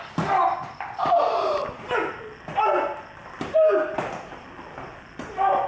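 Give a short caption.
A person's voice in loud, short phrases, echoing in a large room.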